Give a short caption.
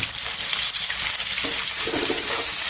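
Onions, garlic and bay leaves sizzling in oil in a frying pan.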